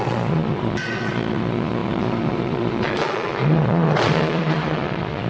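The loaded sled of an incline impact test machine runs down its steel ramp and drives a wooden pallet into forklift fork tines fitted with a Product Protector attachment. A continuous rolling rumble carries several sharp knocks and is loudest about three and a half seconds in.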